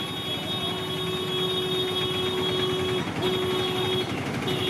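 Road traffic noise with a vehicle horn held in one steady note for about three seconds, then sounded twice more in shorter blasts.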